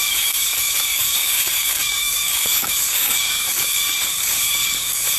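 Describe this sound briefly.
Dry leaf-and-twig mulch rustling and crackling in short irregular clicks as hands work the soil, planting pineapple suckers. Underneath runs a steady high-pitched drone.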